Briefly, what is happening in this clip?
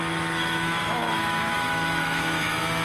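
Small fuel-burning propeller engine of a remote-controlled blimp running at a steady pitch, a droning hum that grows louder as the airship comes nearer overhead. A few brief falling-pitch sounds cut in over the drone.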